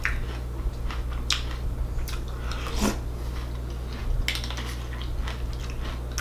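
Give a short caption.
Close-up crunching and chewing of mouthfuls of Raisin Bran Crunch cereal, in irregular sharp crunches, with a plastic spoon clicking and scraping in a plastic bowl between bites. A steady low hum runs underneath.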